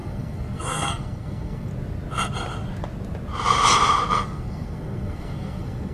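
Three short sniffs or breaths, the third longer and louder, as people inhale the scent of a drugged sachet held under their noses, over a steady low hum.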